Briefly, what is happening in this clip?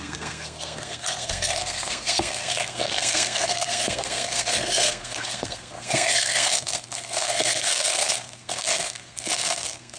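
Plastic cling film crinkling and rustling in irregular handfuls as a dried paper-and-glue shell is worked off a plastic egg mould and the film is pulled free.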